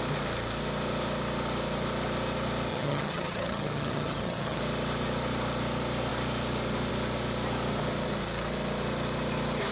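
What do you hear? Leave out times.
Multi-blade chopper/shredder running steadily while grass and fibrous plant material are fed into it: an even mechanical drone with a steady hum that does not let up.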